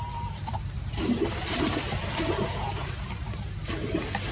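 Water sloshing and splashing as a macaque swims with a baby clinging to its back, busiest and loudest in the second and third seconds, over a steady low rumble.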